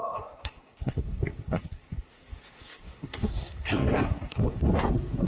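Irregular rustling and soft knocks close to a clip-on microphone as the wearer moves about, with a few sharp clicks.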